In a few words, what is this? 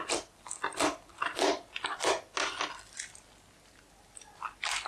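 slime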